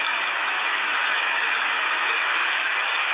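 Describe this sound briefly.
Steady, loud hiss like radio static, unchanging throughout, with a faint steady tone running under it.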